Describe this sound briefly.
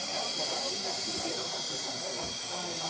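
Steam sound of a gauge 1 brass model of a Prussian T 9.3 (class 91.3-18) tank locomotive.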